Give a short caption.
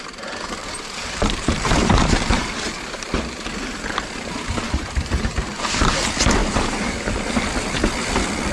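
Giant Reign full-suspension mountain bike rolling over sandstone slickrock.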